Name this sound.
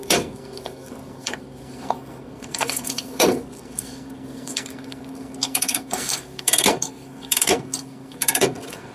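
engine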